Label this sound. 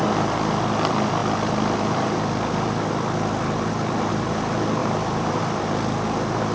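aircraft engine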